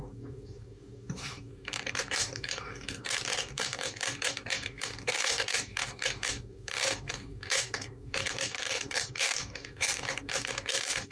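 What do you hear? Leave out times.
ShengShou 3x3 speed cube being turned rapidly through a speedsolve.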